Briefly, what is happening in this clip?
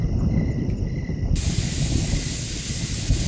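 Steam hissing from a pressure cooker on a gas burner.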